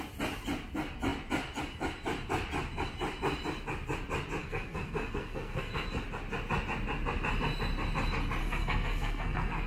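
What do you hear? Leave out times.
Steam tank locomotive hissing as steam vents from its open cylinder cocks.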